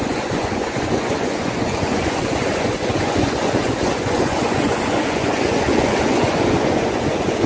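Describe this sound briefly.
Ocean surf breaking and washing over the boulders of a rock breakwater: a steady rushing noise.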